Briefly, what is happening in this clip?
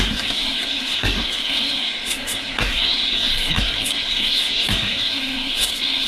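A knife chopping and splitting bamboo strips.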